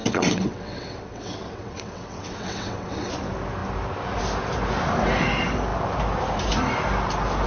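A single sharp knock with a brief ring about half a second in, then rustling and handling noise from clothing and hands moving close by, growing slowly louder.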